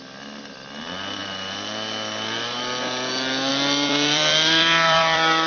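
Seagull MXS-R 120 model airplane's engine and propeller running at idle, then throttled up about half a second in for the takeoff roll: a steady drone that grows steadily higher and louder as the plane lifts off and climbs.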